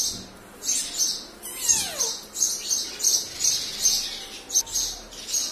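Indian ringneck parakeet chattering in a quick run of short high chirps, about three a second, with one falling whistle about two seconds in.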